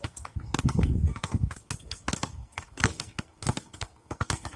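Several basketballs being dribbled at once on asphalt, an overlapping, irregular patter of bounces several times a second.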